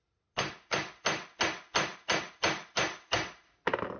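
Flat face of a ball peen hammer striking a copper rivet through a steel strip and leather bracer, with the rivet head backed on an anvil horn: about ten sharp metallic blows at roughly three a second, then one last blow after a short pause. This is the flat-face stage of peening the rivet, before it is tightened with the ball end.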